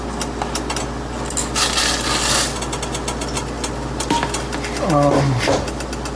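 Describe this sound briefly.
Dry rolled oats scooped from a canister with a metal measuring cup and poured into a pot of boiling water: light scratchy scraping.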